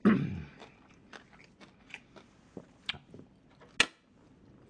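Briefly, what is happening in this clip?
Close-miked eating: chewing and mouth noises from a mouthful of fried rice, with scattered sharp clicks of a metal spoon against the dish.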